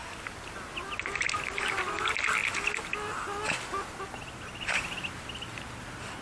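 Calls from a mixed flock of Muscovy ducks, ducklings and hens: a quick burst of short calls between about one and three seconds in, then two sharp clicks about a second apart.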